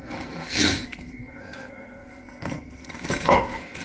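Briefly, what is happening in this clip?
Kitchen knife cutting through toasted sandwiches on a wooden chopping board: crunching and scraping through the toast, with sharp knocks as the blade meets the board.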